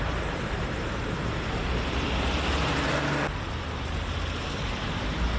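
Road traffic running past, a steady noise with a low engine hum. A vehicle grows louder from about two seconds in and cuts off suddenly about a second later.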